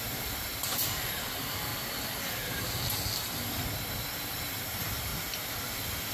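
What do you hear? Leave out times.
Self-feeding drill unit's 1/4 HP DC motor running steadily.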